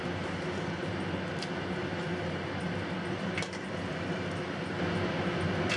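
Water bubbling at a boil in a wide pan as asparagus tips are dropped in to parboil: a steady bubbling, with two faint ticks about two seconds apart.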